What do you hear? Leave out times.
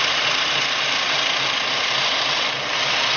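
Curved-edge belt sanding machine running with a steady motor and belt hum.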